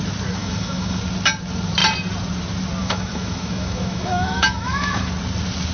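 Metal spatula clinking and scraping on a large wide frying pan of noodles and bean sprouts, with a few sharp clinks, under a steady sizzle and low hum.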